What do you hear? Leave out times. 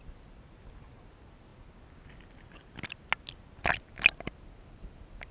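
Scattered sharp clicks and knocks picked up underwater over a low hiss.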